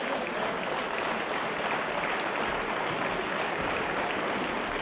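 Audience applauding steadily after the final bell of the fight.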